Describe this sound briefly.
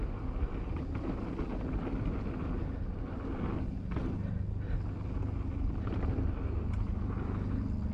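Mountain bike on Maxxis Minion tyres ridden fast down a dirt and stone trail: a continuous rough rumble of tyres on the ground, with frequent sharp knocks and rattles from the bike over bumps and roots. The noise briefly drops out a few times along the way.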